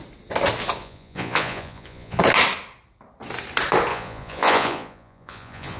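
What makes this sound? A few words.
footsteps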